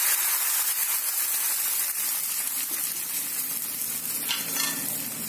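Broken-wheat dosa batter sizzling as it is poured onto a hot dosa griddle: a steady hiss that eases a little and cuts off abruptly near the end.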